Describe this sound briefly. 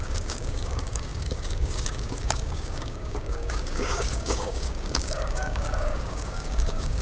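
Roosters crowing and chickens clucking in the background several times, over a low steady rumble. Close by, scattered clicks and rustling from hands in plastic gloves tearing roast chicken apart and from chewing.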